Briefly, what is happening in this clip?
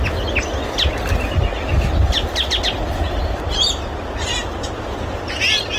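Small birds twittering.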